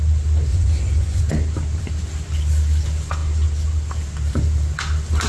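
Scattered small clicks and taps from handling a silicone resin mold and a plastic mixing cup with a stirring stick, more of them close together near the end, over a low steady hum.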